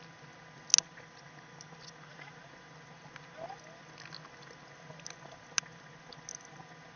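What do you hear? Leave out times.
Sparse, irregular small clicks and taps from a metal coin and cotton swabs being handled by gloved fingers on a wooden tabletop, over a faint steady hum.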